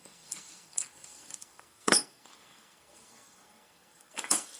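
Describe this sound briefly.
Hammer blows on the steel spindle of an old Datsun truck's front suspension, knocking the kingpin loose.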